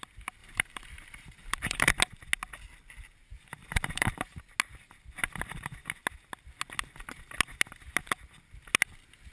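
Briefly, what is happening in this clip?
Mountain bike riding fast down a dirt singletrack: tyres rolling over the rough ground, with frequent irregular knocks and rattles as the bike hits bumps, and wind rumbling on the microphone.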